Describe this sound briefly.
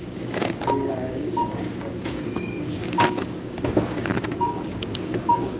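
Supermarket checkout: a barcode scanner gives short single beeps several times as items are scanned, among knocks and clatter of goods set down on the counter, over a steady store hum.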